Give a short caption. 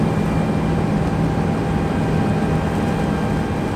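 John Deere T670i combine harvester running while cutting barley, its engine and threshing gear making a steady drone.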